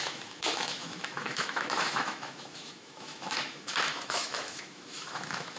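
A sheet of paper rustling and crinkling as it is handled and folded, in short irregular rustles with a few sharper crackles.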